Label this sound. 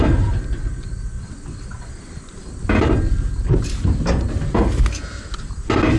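cattle chute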